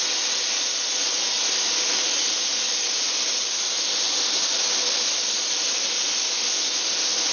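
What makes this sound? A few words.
spray gun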